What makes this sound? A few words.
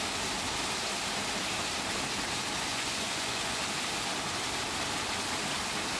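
rain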